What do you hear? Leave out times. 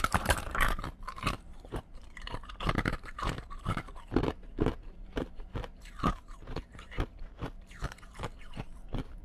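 Clear ice cubes being bitten and chewed: a dense run of sharp cracking crunches.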